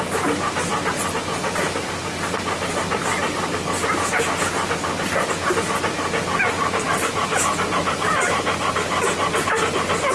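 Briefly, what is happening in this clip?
Week-old English golden retriever puppies nursing: quick, wet sucking and smacking sounds that run on in an uneven patter.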